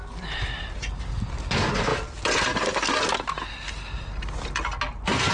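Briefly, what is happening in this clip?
Scrap being pulled out and tossed about: a run of clattering knocks and crashes, a couple of them ringing on briefly.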